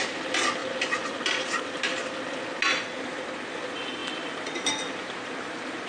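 A few light clinks and knocks of a rice cooker's metal inner pot being handled, the sharpest a little before three seconds in, then a few faint clinks.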